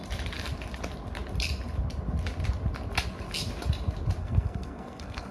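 Irregular clicks and light clatter of small plastic Beyblade parts being handled.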